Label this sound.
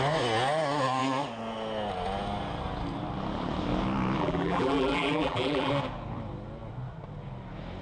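engine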